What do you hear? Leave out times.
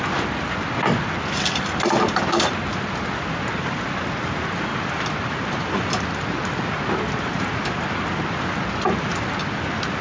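Sharp clacks of tent pole sections knocking and snapping together as the poles are unfolded and joined, in clusters over a steady hiss of light rain.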